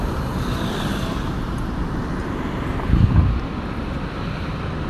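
Steady road traffic, cars and a light truck passing close by. About three seconds in, a brief gust of wind buffets the phone's microphone.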